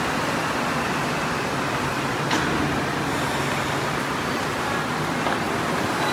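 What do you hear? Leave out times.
Steady hum and rumble of a rubber-tyred Montreal metro station, with a train at the platform and escalators running.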